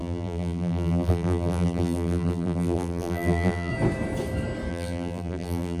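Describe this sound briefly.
Interior of a Kawasaki C151 metro car running at speed.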